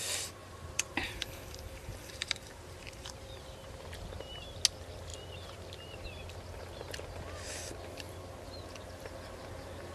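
Eating sounds: boiled chicken being pulled apart by hand and chewed, with scattered sharp clicks and a short rustle, over a steady low hum. Birds chirp faintly a few times in the middle.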